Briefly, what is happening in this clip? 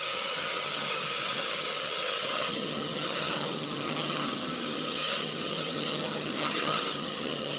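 Pressure washer running steadily, its jet of water hissing against the condenser coil of an air conditioner's outdoor unit, with a steady machine hum underneath.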